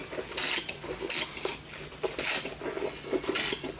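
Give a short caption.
A person sipping red dessert wine and sucking air through it in the mouth to taste it: a series of about eight short slurps, irregularly spaced.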